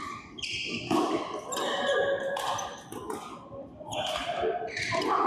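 Badminton rackets striking a shuttlecock in a rally: a string of sharp hits, roughly half a second to a second apart, echoing in a large sports hall.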